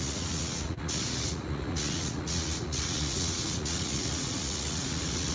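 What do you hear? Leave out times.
Compressed-air mini touch-up spray gun hissing steadily as it sprays thinned white base coat.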